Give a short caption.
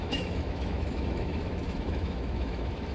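Class 121 diesel railcar with a trailer car running slowly past.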